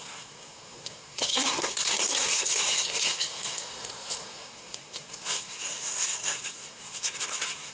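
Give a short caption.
A house cat charging a black bear.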